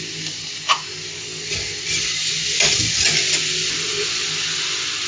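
Citric acid powder sprinkled into a steel pot of baking-soda solution, fizzing with a steady hiss as the acid reacts and foams; the fizz grows louder about one and a half seconds in. A few sharp clicks of the container or whisk against the pot.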